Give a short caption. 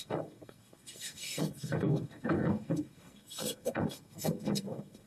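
Hands and a tool working on parts inside a gas furnace cabinet: a string of irregular knocks, clicks and rubs.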